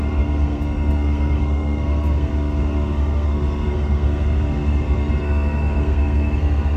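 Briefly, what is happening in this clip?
Steady cabin noise of an Airbus A320 climbing out after takeoff: a strong, even low drone with steady engine tones layered over it, heard from a window seat.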